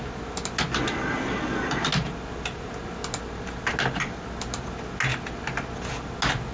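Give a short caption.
Computer keyboard keys pressed in irregular single clicks.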